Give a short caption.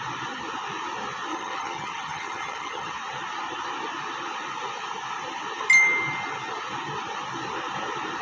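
Steady background hiss with no speech.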